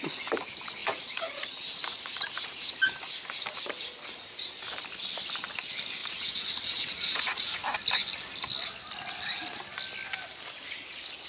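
Steady high-pitched insect chirring, with a few sharp knocks scattered through it; the loudest comes about three seconds in.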